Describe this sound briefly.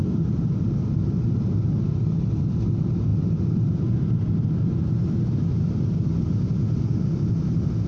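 Airliner cabin noise during the takeoff roll and liftoff: the loud, steady, deep roar of the jet engines at takeoff power, heard through the fuselage, with a faint steady whine above it.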